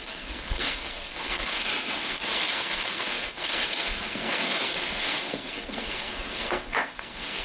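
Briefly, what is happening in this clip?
Plastic bag rustling and crinkling as a canvas messenger bag is pulled out of it and unwrapped, with scattered sharp clicks and knocks from handling the bag.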